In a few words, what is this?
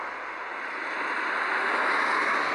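jet aircraft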